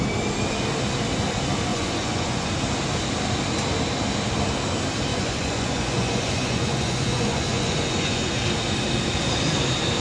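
Steady low rumble of outdoor background noise, with faint, thin high-pitched tones held above it. No distinct events.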